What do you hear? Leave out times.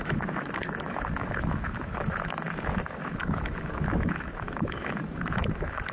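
Wind buffeting the microphone and choppy water slapping against the hull of a small fishing kayak, with scattered light knocks and clicks.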